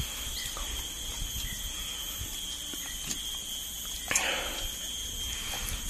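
Steady high-pitched insect drone, several even tones held without a break, with a few faint ticks and a short rustling swell about four seconds in.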